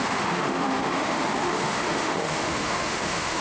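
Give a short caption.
High-pressure water jet from a sewer jetter hose blasting into a sheet of plywood: a loud, steady hissing spray over a running engine.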